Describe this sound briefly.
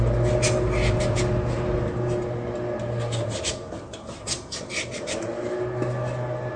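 Kitchen knife cutting a raw carrot held in the hand, a short crisp click with each cut as small pieces drop into a stainless steel pot.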